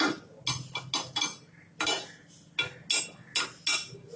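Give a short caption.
A steel spoon clinking against a non-stick paniyaram pan as ghee is spooned into its cups.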